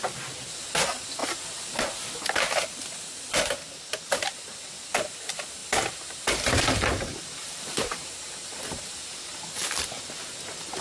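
Blade chopping into wood: about a dozen sharp, irregular strikes, some in quick pairs, with a short crackling rustle about six and a half seconds in.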